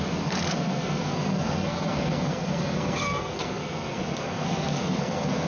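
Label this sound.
engine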